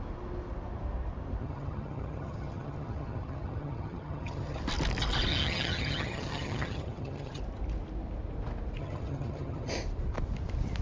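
Outdoor boat-fishing noise: a steady low rumble of wind on the microphone, with a splashy hiss lasting about two seconds midway, as a fish is reeled to the boat, and a few sharp clicks near the end.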